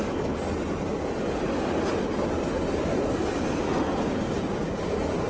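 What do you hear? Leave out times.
Empty coal wagons of a long Babaranjang freight train rolling past on a curve: a loud, steady rolling noise of steel wheels on rail.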